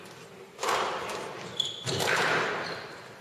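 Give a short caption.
Squash ball being hit back and forth in a rally: sharp racket strikes and the ball thudding off the court walls, about four hard hits, each echoing in a large hall.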